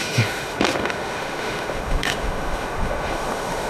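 Foil ration pouch (MRE entrée) being handled and torn open by hand: a few short, sharp crinkles and rips, the loudest about a second in and another a little after two seconds.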